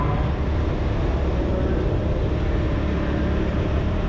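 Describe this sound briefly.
Steady rumble of a vehicle driving along a paved road, with continuous road and wind noise on the microphone.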